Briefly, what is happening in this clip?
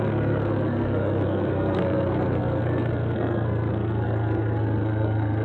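Motorcycle engine running under way on a circuit.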